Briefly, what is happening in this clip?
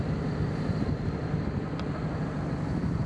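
Wind buffeting the microphone: a steady, loud rumble with no clear breaks.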